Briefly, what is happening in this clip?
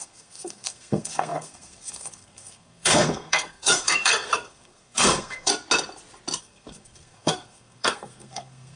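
A hammer striking a chisel wedged in the seam between an electric motor's end cover and its housing.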